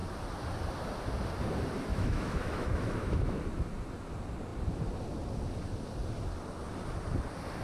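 Strong wind buffeting the microphone over surf breaking on a shingle beach, gustier from about two to three and a half seconds in.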